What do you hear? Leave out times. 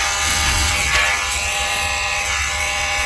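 Electric hair clipper buzzing steadily as it cuts hair over a comb behind the ear and along the nape.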